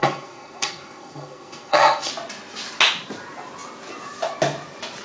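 Cup-rhythm percussion on a school desk: hand claps, slaps on the tabletop and a plastic cup struck and set down on the table. It comes as a slow, uneven series of sharp knocks and claps, the loudest about two and three seconds in.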